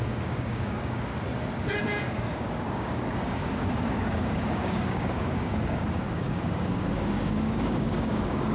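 Street traffic noise: a steady road rumble with a brief horn toot about two seconds in, then a vehicle's engine growing louder through the second half.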